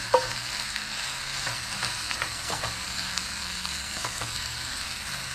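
Ground beef sizzling steadily as it browns in a ceramic-coated non-stick pan over a butane burner. A sharp clink just under half a second in, then light taps and scrapes of a utensil breaking up the meat.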